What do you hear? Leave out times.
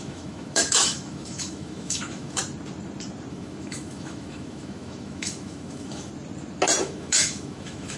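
Eating sounds: crunching bites of fried chips and chewing of poha, with a steel spoon clinking and scraping against a stainless steel plate.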